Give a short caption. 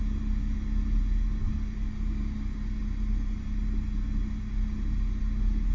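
Airbus H125 (AS350) helicopter heard from inside the cabin in a hover with a sling load: a steady low rumble of rotor and turbine under a constant hum.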